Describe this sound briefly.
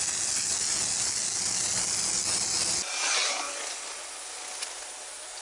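Water from a garden hose spray nozzle jetting onto a concrete pad, a steady hissing spray as the acid etch-and-clean solution is rinsed off.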